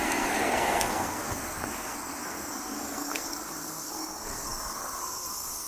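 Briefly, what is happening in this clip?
A motor vehicle passing by.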